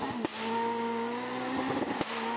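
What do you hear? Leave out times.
Renault Clio R3 rally cars' 2.0-litre four-cylinder engines at full throttle, revving high through gear changes.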